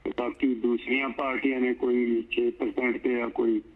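Speech only: a person talking steadily, the voice thin and cut off above about 4 kHz, like a caller heard over a telephone line.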